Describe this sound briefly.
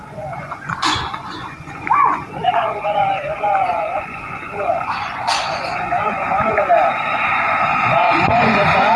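A road vehicle passes close by.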